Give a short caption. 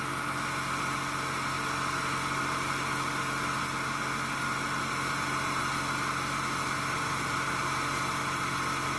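Fire engine's motor running at a steady speed, driving its water pump to feed the hoses.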